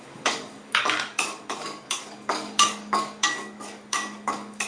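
Wooden spatula knocking and scraping against a metal non-stick kadai while stirring cashews and raisins frying in ghee, about three strokes a second. It starts about half a second in, and each knock leaves a short metallic ring.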